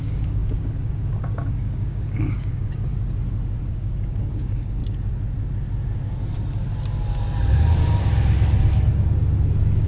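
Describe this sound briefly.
Car engine and road rumble heard from inside the cabin while driving slowly.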